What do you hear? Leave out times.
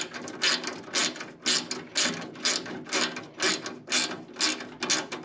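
Hand ratchet wrench clicking in quick runs of strokes as it turns bolts.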